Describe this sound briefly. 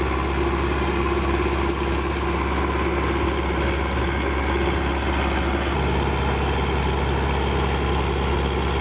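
Sonalika DI 750 III RX tractor's diesel engine ticking over.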